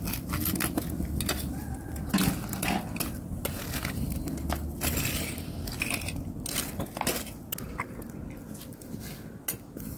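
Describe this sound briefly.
Scattered metal clinks, knocks and scrapes: a hinged wire fish grill basket being handled and a metal poker raking the embers of a wood fire.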